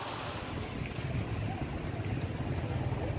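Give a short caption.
Busy street traffic.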